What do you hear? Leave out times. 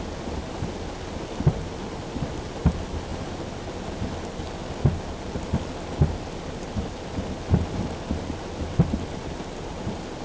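Heavy rain drumming steadily on a car roof, with the low booms of distant fireworks shells bursting.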